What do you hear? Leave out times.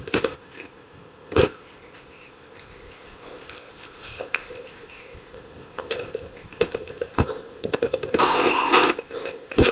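Computer keyboard typing in short irregular bursts of key clicks, over a faint steady tone.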